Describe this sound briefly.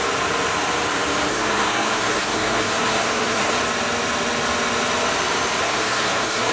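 1943 Monarch 10EE lathe running under its motor-generator drive.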